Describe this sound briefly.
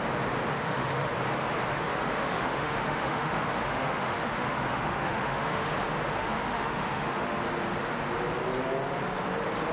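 Steady roar of an Airbus A350-941 jet airliner's engines on approach.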